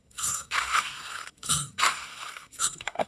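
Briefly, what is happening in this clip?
Hamster snack packing: clear plastic bags crinkling and dry treats (pellets, puffed rice, small biscuits) clicking and rattling against plastic boxes. The sound comes as a close, busy run of short clicks and rustles with a few brief pauses.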